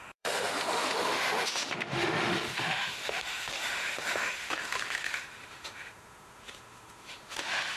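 Skateboard wheels rolling over a paved driveway: a rough rolling noise with many sharp clicks and knocks. It dies down about five and a half seconds in and picks up again near the end.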